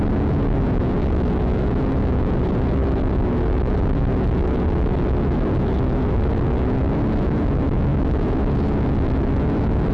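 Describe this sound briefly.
Small drone's electric motors and propellers buzzing steadily at close range as it climbs and hovers, very loud on its onboard camera's microphone.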